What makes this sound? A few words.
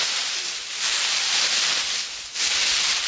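dry leaves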